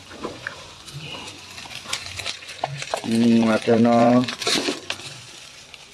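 A metal spatula scraping and tapping in a wok as fried rice is scooped out into a plastic bowl, over a light sizzle. About two and a half seconds in comes a long drawn-out call in two parts, louder than the cooking.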